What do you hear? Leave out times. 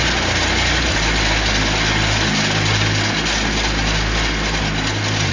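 Engine of the turf aerator machine running steadily as it works the pitch, punching deep holes into the turf; its low note shifts a few times.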